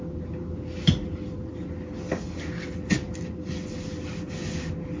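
Steady low hum of a running kerosene fan heater, with three faint sharp clicks about one, two and three seconds in.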